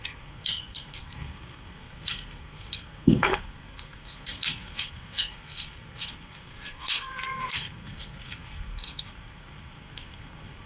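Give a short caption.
Scattered light metallic clicks and taps of a small hand tool working on a model two-stroke engine's crankcase.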